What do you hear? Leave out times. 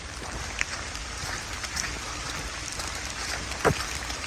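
Steady light rain pattering on leaves and the forest floor.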